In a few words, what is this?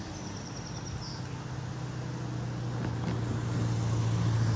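car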